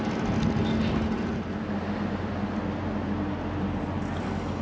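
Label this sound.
engine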